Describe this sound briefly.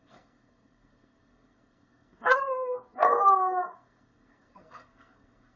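A beagle baying during play-wrestling.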